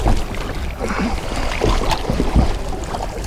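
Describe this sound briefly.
Water slapping and sloshing against the side of a small fishing boat, with a few short knocks scattered through.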